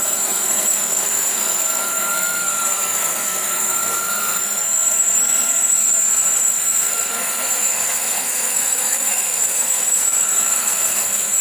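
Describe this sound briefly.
RC F-35B model jet flying in transition with a steady high-pitched engine whine. The sound sweeps up and down as the aircraft passes and turns overhead.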